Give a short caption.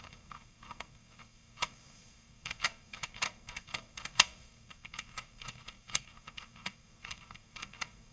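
Spacebar of a Cherry G80-3494 keyboard with MX Silent Red switches pressed over and over, giving soft, subdued clicks with a slight rattle.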